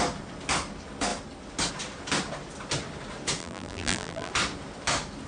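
Hammer blows on rotten, water-damaged subfloor, struck in a steady rhythm of about two a second, a dozen in all.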